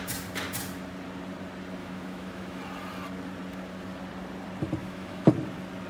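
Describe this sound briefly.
Steady workshop machine hum under scattered clicks and knocks as thick hardwood boards are handled and set against each other.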